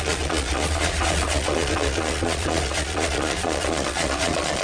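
A raw carrot being grated by hand on a grater: a steady run of rasping strokes, several a second, over a low steady hum.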